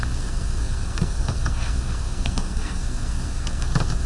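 Scattered clicks and taps of a computer keyboard and mouse, over a low steady hum.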